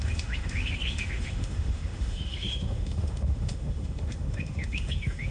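Birds chirping: two flurries of quick short chirps, near the start and again about four and a half seconds in, with a single longer call between them. A steady low rumble runs underneath.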